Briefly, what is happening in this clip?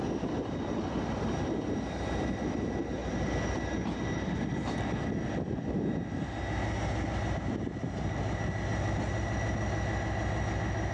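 Class 156 diesel multiple unit running alongside the platform, its underfloor diesel engines running with a steady high whine over the rumble of wheels on the rails.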